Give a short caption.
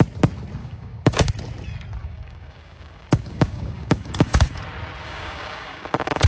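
Professional display firework shells firing from mortar racks close by: a rapid, irregular string of sharp booms, often in quick pairs and clusters, over stretches of hissing crackle.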